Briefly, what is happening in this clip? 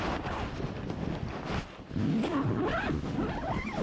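Nylon fabric of a Quechua dome tent rustling and the camera being jostled and knocked during a hurried scramble into the tent, loud and uneven.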